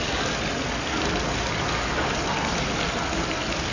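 Steady splashing, hissing water noise in a polar bear's pool as the bear swims just under the surface.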